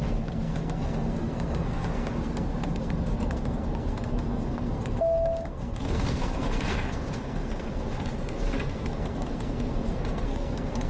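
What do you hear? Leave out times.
Heavy motorhome's engine running as it drives, a steady hum with road noise and a few knocks.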